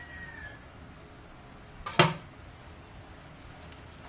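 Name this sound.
rooster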